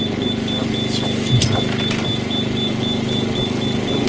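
A steady low machine hum with a faint, evenly pulsing high-pitched tone running through it, and a few faint clicks.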